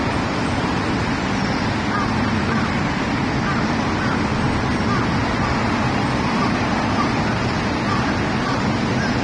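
Steady outdoor background hiss, with faint short calls repeating every half second or so from about one and a half seconds in.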